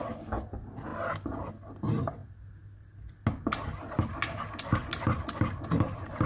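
Wooden spoon stirring thick plantain and oat porridge in a stainless steel pot: rhythmic squelching with sharp clicks of the spoon against the pot, about two a second, the sound of the porridge thickening. The stirring pauses for about a second midway.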